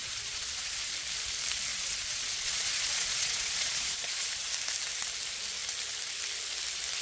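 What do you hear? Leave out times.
Beef short ribs searing on a hot iron griddle: a steady sizzling hiss.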